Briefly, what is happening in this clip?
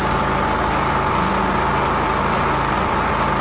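Engine and pump of a high-pressure drain-jetting machine running at a steady drone with a constant whine, driving water through the hose to clear tree roots from a storm-drain pipe.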